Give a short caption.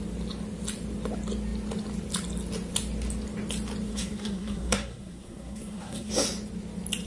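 Close-miked chewing and biting of noodles and papaya salad, with short clicks of a metal fork and spoon against the plate, over a steady low hum.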